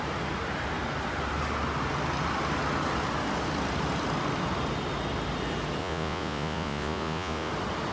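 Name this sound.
road traffic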